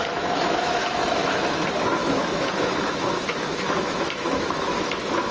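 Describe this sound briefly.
Belt-driven chain hammer and its drive running in the forge, a loud, steady, fast mechanical clatter.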